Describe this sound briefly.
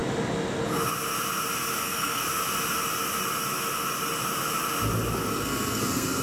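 EF64 1000-series electric locomotive standing with its auxiliary machinery running: a steady mechanical hum with whining tones.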